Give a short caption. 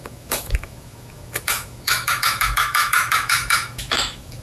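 A rhinestone-studded metal cosmetic case being handled and worked open over a glass tray. A few single clicks.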